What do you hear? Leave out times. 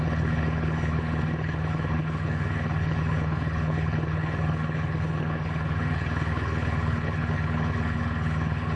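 Piper PA-18 Super Cub's piston engine and propeller running steadily in flight, heard from inside the cockpit: a constant deep hum with a rushing noise over it.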